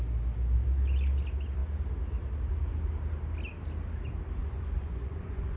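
Small birds chirping, a few short high chirps in small clusters, over a steady low outdoor rumble.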